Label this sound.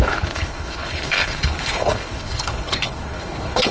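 splitting axe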